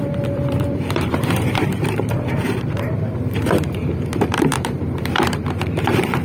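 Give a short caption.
Thin clear plastic blister packaging crinkling and crackling as it is flexed, with irregular sharp clicks and pops as figures are pried out of its wells.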